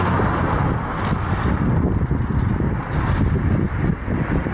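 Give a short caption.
Wind buffeting the microphone of a camera on a moving bicycle: a constant low rumble.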